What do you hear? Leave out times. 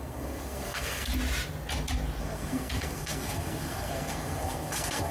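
Vinyl record turning under the stylus in the lead-in groove: scattered crackles and pops over a steady low rumble from the turntable.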